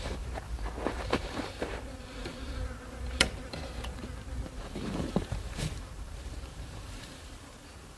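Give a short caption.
Flies buzzing around a freshly killed goat carcass.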